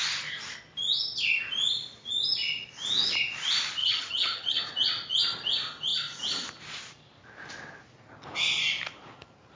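A bird singing a quick, regular run of short chirps, each sliding down in pitch, for about six seconds. A few short scratchy strokes, marker on paper as lines are ruled, come near the start and toward the end.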